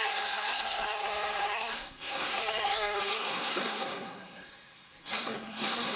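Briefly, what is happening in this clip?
Power drill spinning a Milwaukee hole saw with a pilot bit through a stainless-steel sink deck, a steady motor whine.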